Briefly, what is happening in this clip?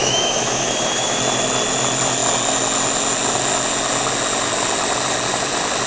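Small Ninja blender pureeing blueberries.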